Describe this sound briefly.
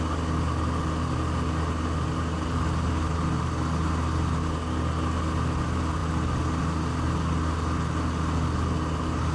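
Steady drone of an Aero Commander L-26B's twin piston engines and propellers in cruising flight, heard from inside the cockpit.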